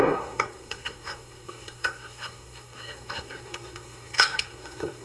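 Light metallic clinks and taps of a nut and muffler-clamp hardware being fitted against a steel mounting plate on a bicycle frame. The clicks are irregular and ring briefly, with a louder clatter just after the start and another about four seconds in.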